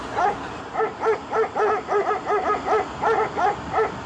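Dog barking over and over in short, high barks, about three or four a second, without a pause.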